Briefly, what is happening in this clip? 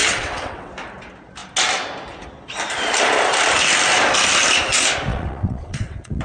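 Power screw gun driving self-drilling screws into light-gauge galvanized steel roof truss members, in a run of loud bursts with short pauses between them.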